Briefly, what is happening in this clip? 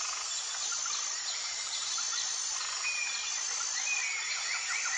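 Natural ambience of insects and birds.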